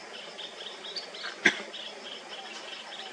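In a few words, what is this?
insects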